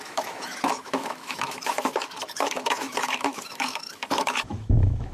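Rapid, irregular light clicking and crackling that cuts off suddenly near the end, followed by a low rumble and a thump.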